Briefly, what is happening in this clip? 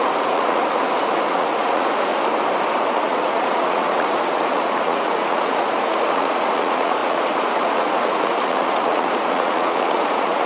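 River water pouring over a weir and churning into a foaming standing wave: a loud, steady rush that does not change.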